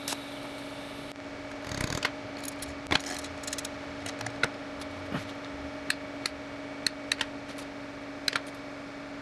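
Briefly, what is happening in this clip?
Cutting nippers snipping through strands of expanded steel mesh: about a dozen short, sharp clicks at irregular intervals, with the small cut pieces clinking on the steel table, over a steady low hum.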